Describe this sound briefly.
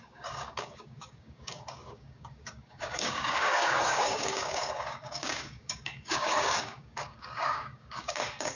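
Fingerboard tricks on a tabletop: the little deck clacking and tapping against the table over and over, with several spells of its plastic wheels rolling across the surface.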